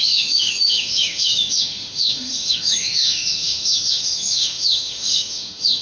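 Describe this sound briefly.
Morning chorus of many birds chirping at once: a dense, unbroken mass of short high-pitched calls.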